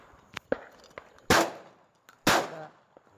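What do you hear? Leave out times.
Shotgun shots during dove shooting.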